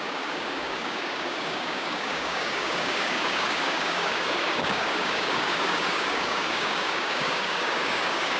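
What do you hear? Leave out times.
Water of the Wedenbach's tufa-stone cascade waterfall rushing steadily.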